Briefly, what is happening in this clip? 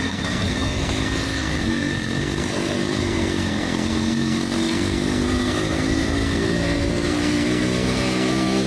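Street traffic: a vehicle engine passes close by.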